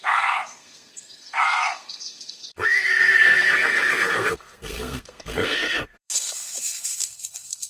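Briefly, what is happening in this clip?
A quick run of different animal sounds.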